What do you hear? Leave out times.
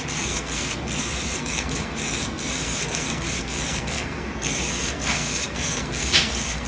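Motor and plastic gear train of Furby toys whirring in short stop-start runs as their eyes and ears move.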